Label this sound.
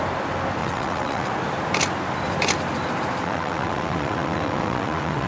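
car engine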